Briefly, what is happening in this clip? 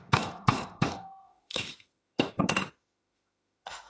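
Kitchen knife chopping a corn cob into pieces on a wooden cutting board.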